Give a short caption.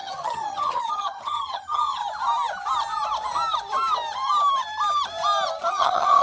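A litter of deerhound/greyhound x whippet lurcher puppies whining together.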